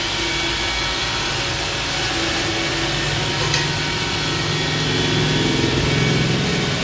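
iRobot Roomba 780 robot vacuum running in spot-cleaning mode, a steady motor hum as it circles on one spot. A brief click about three seconds in, and the hum grows a little louder and deeper for a couple of seconds near the end.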